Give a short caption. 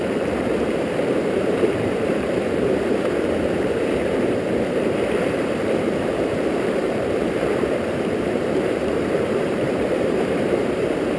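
A fast river running high and turbulent over rocks: a steady, even rush of water.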